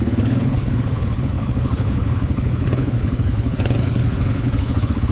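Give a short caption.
ATV (quad bike) engine running steadily under way, heard from the rider's seat.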